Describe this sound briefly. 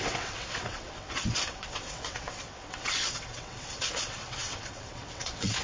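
Sheets of paper and vellum being handled and leafed through on a cutting mat: crisp rustles, flaps and light taps coming in irregular bursts.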